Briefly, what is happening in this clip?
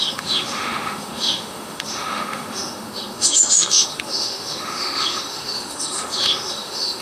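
Tits calling around a nest box with young about to fledge.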